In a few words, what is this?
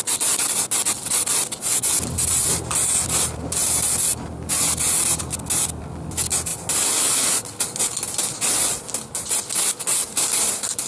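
spray can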